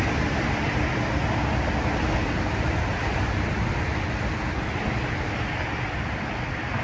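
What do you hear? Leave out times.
Steady road traffic noise from vehicles crossing the bridge, swelling and easing as they pass.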